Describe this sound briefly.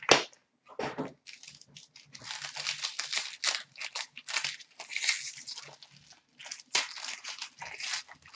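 Packaging of a hockey card box being torn open by hand.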